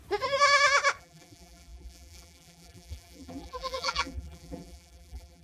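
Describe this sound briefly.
Nubian goat kids bleating: three high, wavering bleats.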